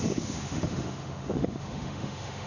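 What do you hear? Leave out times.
A steady low mechanical hum under faint outdoor background noise.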